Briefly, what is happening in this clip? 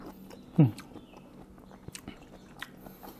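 A person chewing a mouthful of cut fruit from rujak manis.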